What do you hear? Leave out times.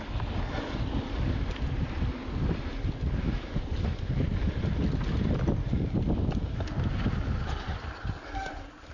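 Wind buffeting the microphone of a moving mountain bike, a heavy low rumble mixed with tyre noise on a dirt trail and scattered clicks and knocks from the bike.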